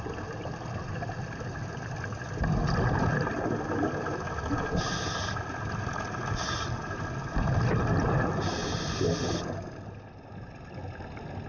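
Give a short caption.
Scuba diver breathing through a regulator underwater.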